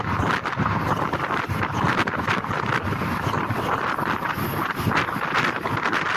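Rush of wind on the microphone of a phone held out of a moving bus's window, over the bus's road noise at speed, with irregular buffets and rattles throughout.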